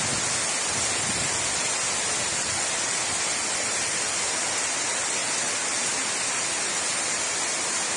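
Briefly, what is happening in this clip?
Heavy monsoon rain pouring steadily onto flat concrete rooftops and leafy trees, a dense even hiss. A low rumble comes and goes in the first two-thirds.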